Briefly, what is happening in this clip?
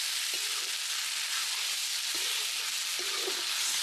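Vegetables and noodles sizzling in a hot metal wok while a metal ladle stirs and tosses them, with occasional scrapes and taps of the ladle against the pan.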